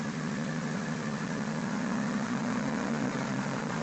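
A 1999 Ford F-250's 5.4-litre Triton V8 idling steadily.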